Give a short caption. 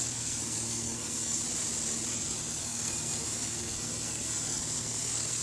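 Motorboat engine running steadily at speed while towing a tube, a low hum under a steady rush of wind and churning water.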